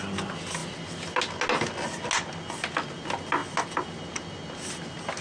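Scattered clicks and knocks of hard plastic as a 15-inch LCD TV is handled and rocked on its flimsy plastic stand, with two sharper knocks near the middle.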